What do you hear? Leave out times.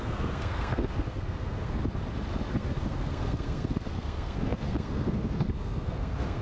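Wind buffeting a GoPro 9's microphone on a moving motorcycle: a steady, dense rumble with the ride's road noise mixed in.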